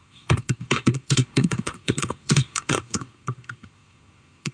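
Typing on a computer keyboard: a quick, irregular run of key clicks that thins out and stops briefly about four seconds in, then a few more keystrokes near the end.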